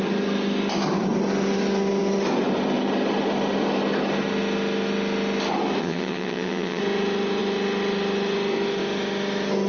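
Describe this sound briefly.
Hydraulic CNC press brake running, its pump motor giving a steady hum that shifts in pitch several times as the ram cycles through bends. Sharp clicks of the sheet metal being handled come in between.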